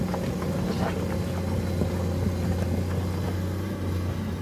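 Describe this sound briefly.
Komatsu PC210 excavator's six-cylinder diesel engine running at a steady, heavy note as the crawler works along a mud track, with a few light knocks now and then.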